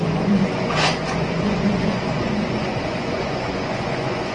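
Steady rushing background noise, with one short hiss about a second in.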